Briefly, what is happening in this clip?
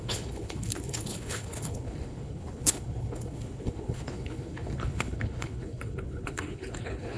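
Guinea pig chewing a vitamin C cookie: faint, irregular crunching clicks over a low steady rumble.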